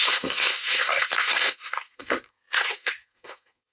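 Padded paper mailer and its paper wrapping crinkling and tearing as it is opened by gloved hands: dense rustling for the first couple of seconds, then a few short sharp crackles.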